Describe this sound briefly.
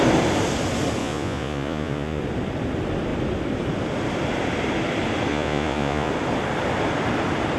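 Ocean surf breaking and washing up a sandy beach.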